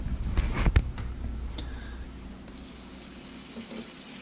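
A few sharp knocks and clicks of handling in about the first second, then a low steady hum.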